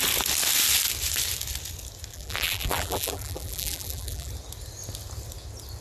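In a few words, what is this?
leaf rustling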